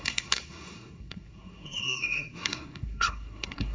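A marker squeaking on a glass lightboard as a line is drawn: one short, high, slightly falling squeak about halfway through and a brief second squeak later, with a few faint clicks before them.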